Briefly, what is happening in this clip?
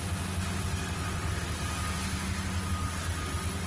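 Union Pacific freight train rolling past at close range.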